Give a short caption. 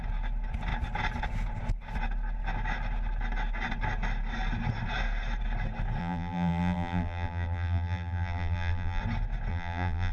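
Polaris RZR side-by-side's engine running under way on a rough dirt trail, heard from inside the open cab, with many short knocks and rattles over the ground.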